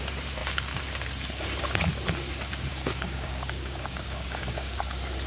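Gray wolves licking and lapping vanilla ice cream from paper cups on the ground, a run of irregular short clicks and smacks.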